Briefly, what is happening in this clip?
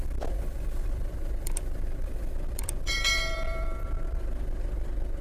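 Steady, loud low rumble of a car's cabin from the engine and road while the car creeps along slowly, with people's low voices inside.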